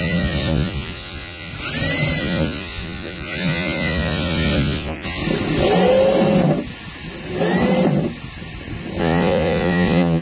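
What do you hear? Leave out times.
Drill press boring the tuning-peg holes in a wooden guitar headstock.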